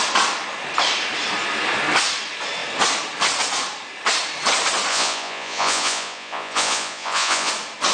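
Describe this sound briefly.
Pneumatic nailers firing into wooden pallet boards in a rapid, irregular run of sharp shots, over a steady hiss of compressed air.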